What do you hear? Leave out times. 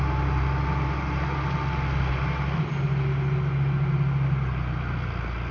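Valtra 8050 forestry tractor's SISU 620DS six-cylinder 6.6-litre diesel running steadily, with a faint steady whine above the engine note, slowly getting quieter.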